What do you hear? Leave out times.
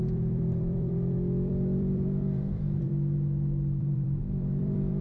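Subaru turbocharged flat-four engine heard from inside the cabin while driving, its note climbing slowly in pitch.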